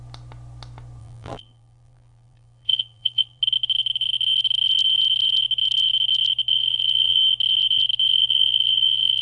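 A few faint clicks from a radiation survey meter, then, about two and a half seconds in, a second survey meter with an alpha-beta-gamma probe over uranium ore sounds its count audio. It starts in short stuttering bursts, then runs as a nearly continuous high-pitched tone that flickers slightly: counts arriving so fast that they merge, at about 80 times background.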